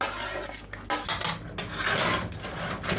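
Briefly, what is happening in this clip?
A metal spoon scraping and clinking against a stainless steel pot in a quick, irregular run of knocks and scrapes, as mud crab pieces are pushed into it and stirred through a thick masala.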